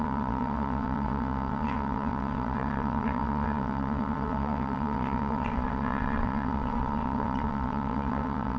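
Steady electrical hum made of several unchanging tones, with a few faint soft ticks.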